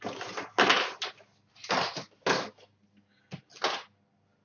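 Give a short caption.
Small plastic parts and tools being handled and set down: scattered clicks and taps.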